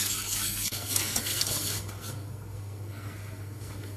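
Wire whisk stirring a milk and starch mixture in a stainless steel pot: a faint swishing with a light tap about a second in, dying away after about two seconds, over a steady low hum.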